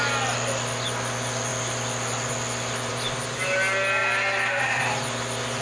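Cows mooing: one moo trails off just after the start, and a second long moo comes about three and a half seconds in, over a steady background hum.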